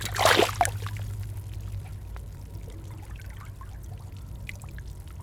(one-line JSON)
{"title": "Nooda tee, Tallinn, Eesti - A rocky beach", "date": "2019-09-30 12:00:00", "description": "The waves land on a rocky beach. Further afield you can hear the road construction. Recorder: Zoom H6, MSH-6 mic capsule.", "latitude": "59.45", "longitude": "24.61", "altitude": "15", "timezone": "Europe/Tallinn"}